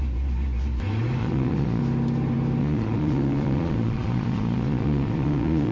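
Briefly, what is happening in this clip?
Twin-turbo LS V8 in a Ford Fairmont making a pull on a hub dyno, heard from inside the car.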